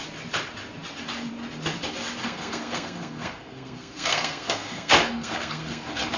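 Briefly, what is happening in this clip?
Irregular knocks, clicks and rustles of a Cube Stereo Hybrid e-mountain bike being handled and its cardboard packaging pulled off, with a low hum that comes and goes.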